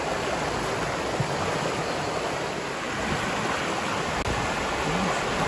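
Fast-flowing water swollen by heavy rain, rushing with a steady, even hiss.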